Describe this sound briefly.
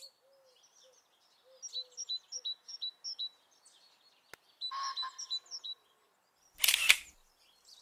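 Several birds chirping and singing in short, quickly repeated phrases.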